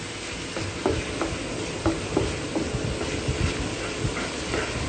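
Wooden spatula stirring thick, sticky bread halwa in a non-stick frying pan, with irregular soft taps and scrapes against the pan over a steady sizzle of the hot oil and sugar syrup.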